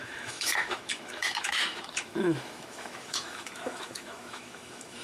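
Close-miked eating noises: a scatter of sharp clicks and smacks, the loudest about a half and one and a half seconds in, with a short falling hum of the voice near the middle.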